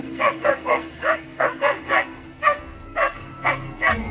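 A dog barking excitedly at a kangaroo standing at bay in the water, short barks repeated about two to three times a second.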